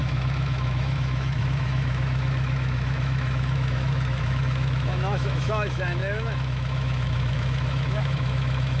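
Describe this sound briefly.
1955 Ariel Square Four MkII 1000cc four-cylinder engine idling steadily, warm after a ride.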